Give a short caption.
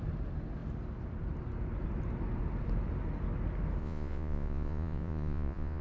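Steady low outdoor rumble, mostly wind buffeting the microphone, with a faint steady hum beneath it and a few faint clicks.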